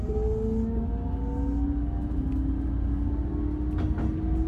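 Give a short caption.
Keikyu 600 series train with a Mitsubishi GTO VVVF inverter pulling away, heard from inside the car.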